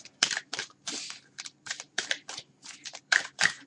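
A deck of tarot or oracle cards shuffled by hand: a quick, irregular run of short papery flicks and slaps as the cards are shuffled before one is drawn.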